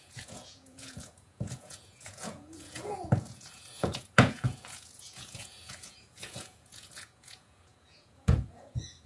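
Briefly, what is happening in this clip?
Wooden spoon working mashed potatoes with grated parmesan and parsley in a bowl: irregular soft scrapes and clicks, with a few sharper knocks.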